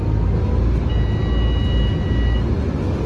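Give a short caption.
Scania DC9 8.9-litre five-cylinder diesel engine of a Scania K230UB bus running, heard from inside the passenger cabin, with a strong steady low drone.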